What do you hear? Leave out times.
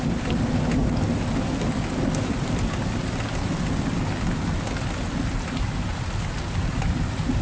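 Steady rain falling with thunder: a low rumble through the first part fades away.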